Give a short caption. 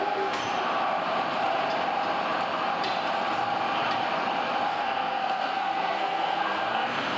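Gas welding torch flame hissing steadily as filler rod is melted onto a steel plate.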